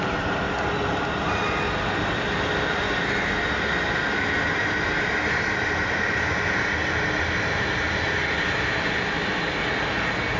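A steady, even rumbling noise with a hiss, unbroken throughout.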